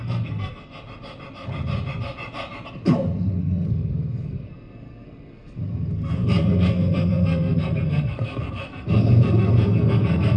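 Beatboxing: raspy, scraping rhythmic mouth and breath sounds, with a sharp click about three seconds in, a quieter stretch after it, and louder again from about six seconds in.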